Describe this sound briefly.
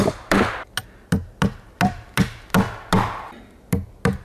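Hand tools striking a wooden plank on a sawhorse.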